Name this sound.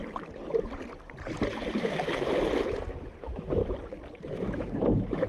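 canoe paddling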